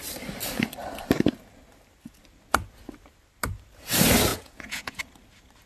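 Hands working the illuminated scope on a crossbow: a few separate sharp clicks and rustles, with a longer, louder rustle about four and a half seconds in.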